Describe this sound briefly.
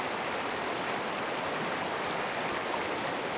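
Shallow rapids of a rocky river rushing and splashing close by, a steady full rush of white water over stones with no let-up.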